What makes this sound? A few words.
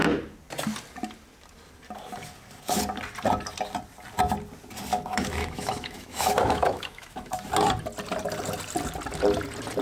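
petrol pouring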